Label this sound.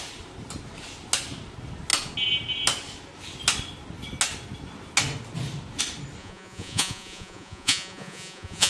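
butcher's knife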